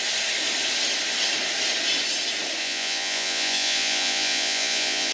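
Sawmill trimmer line running: circular saw blades and a board conveyor making a loud, even industrial din that cuts off suddenly near the end.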